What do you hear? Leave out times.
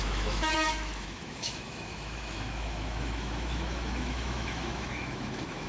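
Loaded log truck's diesel engine running as it drives past on a dirt road.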